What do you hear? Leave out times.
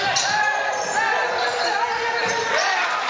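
Basketball game sound: a ball bouncing on the court amid the shouts and calls of players and spectators.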